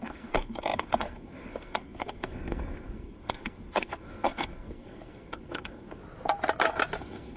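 Aluminium drink can being crumpled and torn apart by hand on a rock, worked with a small hand-held stone: irregular clusters of sharp metallic crackles and clicks.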